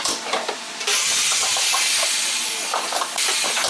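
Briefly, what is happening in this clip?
Power drill driving screws into pine boards.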